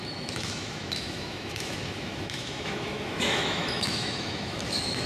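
Youth basketball game in a gym: the ball bouncing on the court several times, with short, high sneaker squeaks over steady gym noise.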